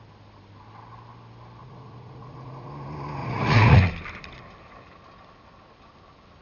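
A car's engine approaching on a gravel road, growing steadily louder, then passing directly overhead in a loud rush of engine and tyre noise about three and a half seconds in. It fades away quickly after the pass, with a few sharp clicks just after it.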